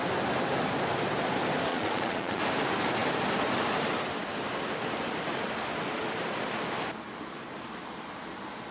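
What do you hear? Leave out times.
Floodwater rushing in a steady, loud, even wash.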